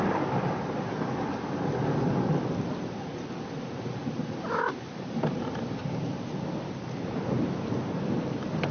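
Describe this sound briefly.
Rain falling steadily.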